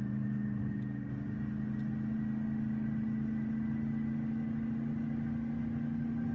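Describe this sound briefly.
Chevrolet Silverado pickup heard from inside the cab while driving on a highway: a steady engine and road drone.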